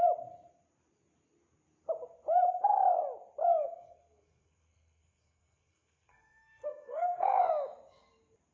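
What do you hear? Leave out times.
Spotted dove cooing.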